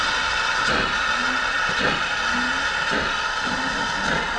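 Steam-hauled passenger train pulling out, its coaches rolling past with a regular beat about once a second over a steady high-pitched tone.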